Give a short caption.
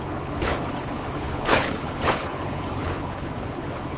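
Inside a 2010 NABI 40-SFW transit bus under way, with its Cummins ISL9 diesel engine running steadily under road and tyre noise. A few sharp clacks cut through.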